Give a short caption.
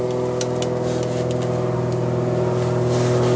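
A ratchet wrench clicking as it snugs up the steering gearbox mounting bolts.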